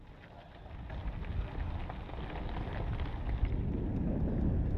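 Mountain bike tyres rolling over a gravel path, with wind rumbling on the helmet-mounted camera's microphone. The sound grows steadily louder from about a second in as the bike gets moving.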